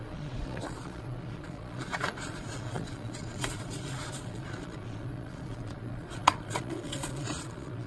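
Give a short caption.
Sheets of printed paper rustling and being handled, with scattered soft crinkles and taps, over a steady low hum.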